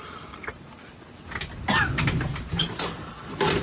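A man gagging and coughing on a mouthful of peanut butter, close to retching: quiet at first, then a sudden loud gag about two seconds in and a few shorter coughs near the end.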